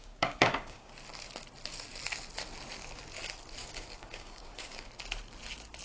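Plastic wrapping crinkling as it is worked loose by hand from around a plant cutting's stems and moss-packed roots, with two sharp clicks about half a second in.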